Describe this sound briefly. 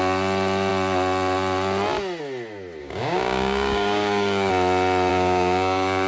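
A Stihl 500i two-stroke chainsaw at full throttle, cutting through a pine log with its chain not yet sharpened.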